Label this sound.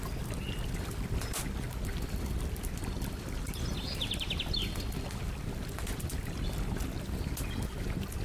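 bird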